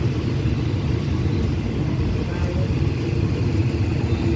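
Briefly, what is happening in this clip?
Railway coaches rolling slowly past the platform as the train pulls out: a steady, low rumble of wheels on the rails.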